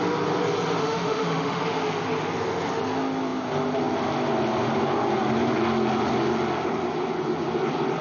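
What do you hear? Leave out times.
Several 305 sprint cars racing on a dirt oval, their small-block V8 engines running together, the pitch wavering up and down as the cars work through the turns.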